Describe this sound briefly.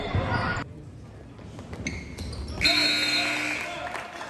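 Basketball game sound in a gymnasium: a ball bouncing on the court with voices echoing around the hall.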